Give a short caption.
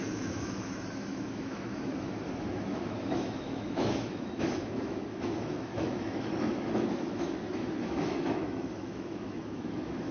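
R62A subway train pulling out of an underground station.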